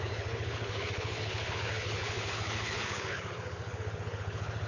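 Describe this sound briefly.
Small motor scooters running along a road, heard from a riding scooter: a steady engine drone mixed with wind noise, the engine pitch rising and falling as they speed up and slow down. The sound changes abruptly several times where the shots change.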